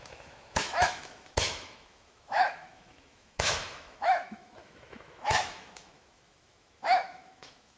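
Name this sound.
fireworks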